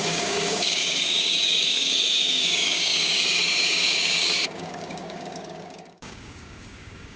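Drill press spinning a small steel ring with sandpaper pressed against it, then a steady high-pitched whine from an angle grinder's polishing pad working the same spinning part. The machines switch off about four and a half seconds in and wind down.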